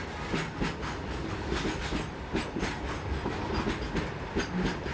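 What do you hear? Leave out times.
Goods train of high-sided open wagons rolling past at close range. Its wheels clatter over the rail joints in a steady, continuous run of clicks and knocks over a rumbling roar.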